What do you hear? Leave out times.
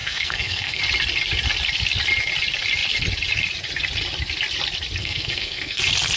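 Breaded fish fillet frying in a pan of hot oil: a steady sizzle full of fine crackles.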